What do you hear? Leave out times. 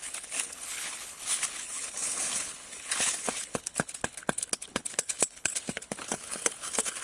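Large knife blade scraping and cutting at the ground and a rope, with dry leaves crackling.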